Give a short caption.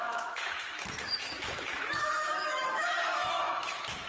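Basketball dribbled and bouncing on a sports-hall floor during play, with players' and spectators' shouting voices and brief high sneaker squeaks, all echoing in the gym.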